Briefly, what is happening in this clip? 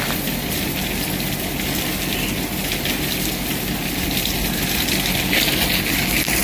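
Water jetting from a garden hose and pattering onto the leaves of potted plants, a steady hiss.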